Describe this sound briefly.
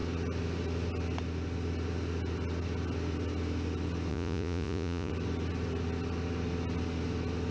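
Over-the-row grape harvester running steadily while picking: a constant engine drone with steady tones, no change in pace.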